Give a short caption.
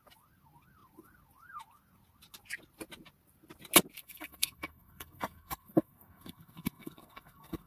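Scattered light clicks and knocks of plastic speaker-mounting parts and tools handled on a workbench.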